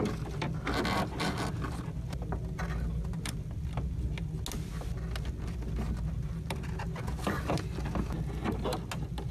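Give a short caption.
Scattered small clicks and taps as printhead cables are seated and needle-nose pliers work the ink tubes inside an inkjet printer, over a steady low hum.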